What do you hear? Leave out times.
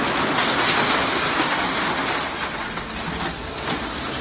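Steel scrap clanking, scraping and crunching as the orange-peel grab of a stationary material handler crane digs into a scrap pile and lifts a load, over the crane's steady drive hum.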